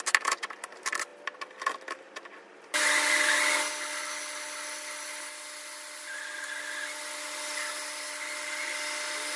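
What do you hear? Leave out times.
A few sharp clicks and knocks from handling a wooden box on a workbench.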